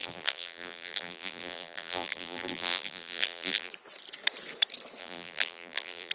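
Pigs chewing carrots close up: a run of irregular, crisp crunches and mouth smacks, several a second.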